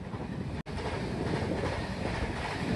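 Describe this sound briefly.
A passing train rushes by close on the next track, wheels clattering over the rails and coaches whooshing past.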